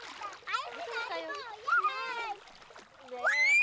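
Children shouting and squealing as they play and splash in shallow sea water, with one loud, high, rising squeal near the end.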